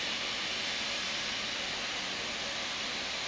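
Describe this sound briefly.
Jet engine noise from a Boeing 777 freighter being pushed back: a steady, loud hissing roar with a faint high whine, holding level throughout.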